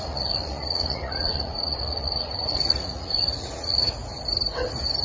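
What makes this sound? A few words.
cricket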